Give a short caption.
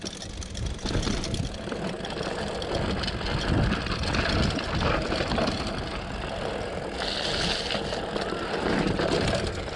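Mountain bike being ridden on a dirt trail, recorded by a GoPro on the bike or rider: rumbling wind noise on the microphone, tyre noise and frequent small knocks and rattles from the bike over bumps.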